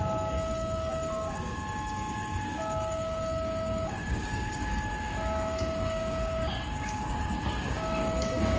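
A railway warning alarm sounding steadily in two alternating tones, a lower and a higher one, each held about a second and a quarter, as an Indonesian level-crossing signal does, over the low rumble of a train, with scattered sharp clicks.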